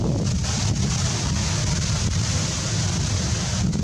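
Wind buffeting the microphone: a steady, rough low rumble with a hiss over it.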